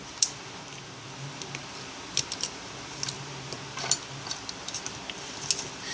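Scattered light clicks and taps of small tools and parts being handled while taking apart an iPhone 5, about a dozen irregular ticks over a steady low hum.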